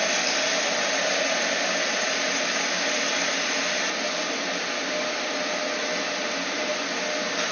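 A fan running steadily: an even whirring hum with a couple of steady tones in it.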